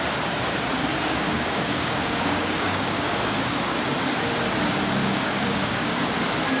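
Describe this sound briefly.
Steady rush of water falling over the edge of a fountain basin in a continuous sheet.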